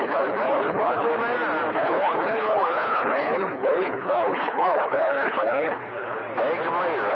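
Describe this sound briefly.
CB radio receiving channel 28 skip: several distant voices talking over one another through the static, too garbled to make out.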